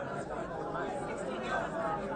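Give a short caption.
Crowd chatter: many people talking at once, their conversations overlapping, in a large room.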